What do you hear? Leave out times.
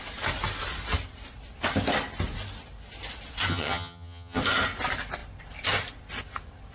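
Plastic-wrapped wooden furniture parts being handled on cardboard packaging: the plastic wrap rustles and crinkles in several bursts, with a few sharp knocks of wood on cardboard.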